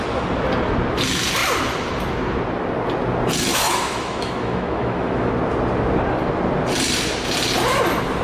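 A few short bursts of a pneumatic air tool working a wheel's lug nuts, over steady shop background noise.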